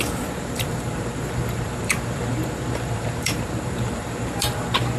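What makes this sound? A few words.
eating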